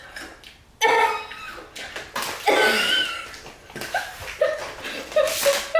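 A person's wordless vocal sounds: short coughs and chuckles, then a run of short hummed "mm" sounds from about four and a half seconds in, a reaction to the heat of very spicy Takis Fuego chips.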